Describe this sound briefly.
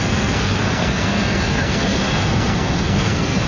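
Freight cars of a CSX mixed manifest train rolling past: a steady rumble of steel wheels on the rails, with light clicking as the wheels pass over the rail joints.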